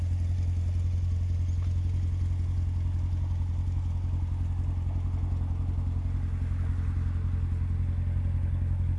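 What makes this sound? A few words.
car engine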